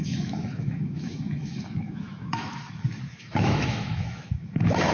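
Badminton rally: sharp racket strikes and footfalls on the sports-hall floor, one about two and a half seconds in and louder ones near the end, each ringing on in the hall's echo.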